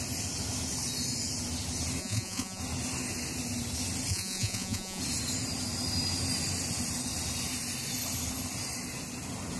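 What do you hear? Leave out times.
Double-stack intermodal freight cars rolling past close by: a steady rumble of steel wheels on rail, with thin high-pitched wheel squeals coming and going as the train takes the curve.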